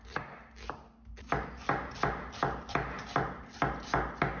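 Chef's knife slicing a red onion thinly on a wooden cutting board, each cut ending in a sharp knock of the blade on the board. A few spaced cuts come first, then a steady run of about two or three a second from one and a half seconds in.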